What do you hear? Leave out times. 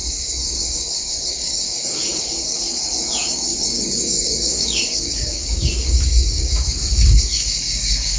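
A steady, high-pitched chorus of insects chirring throughout, with a few low thumps and rumbles now and then.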